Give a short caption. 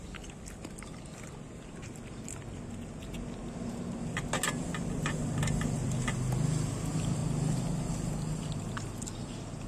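Dog eating meat from a stainless steel bowl: wet chewing and licking.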